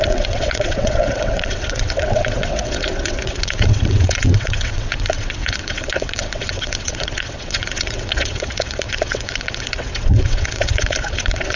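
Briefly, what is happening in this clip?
Underwater sound picked up by a camera below the surface on a coral reef: a steady muffled water wash with scattered clicks and crackles throughout, and a few low thumps.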